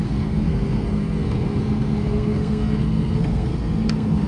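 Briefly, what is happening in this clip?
Airbus A320 heard from inside the cabin: a steady rumble and engine hum at low thrust, with a few light clicks.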